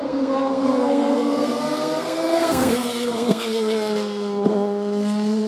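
Hillclimb race car engine at full throttle, its note climbing as it accelerates, with three sharp cracks at quick gear changes about two and a half, three and four and a half seconds in.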